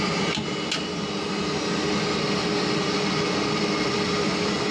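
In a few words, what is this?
machine hum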